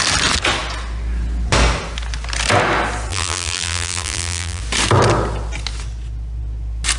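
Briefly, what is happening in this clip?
A few sharp clicks of a key working a metal mailbox lock.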